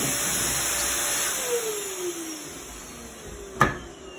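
Pet-grooming force dryer switched off and winding down: its rushing air fades while the motor's whine falls steadily in pitch. A single sharp knock comes near the end and is the loudest sound.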